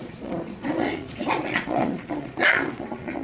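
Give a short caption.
Puppies play-fighting, giving a run of about five short yips and barks.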